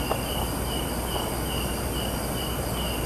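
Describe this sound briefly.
Night insects calling.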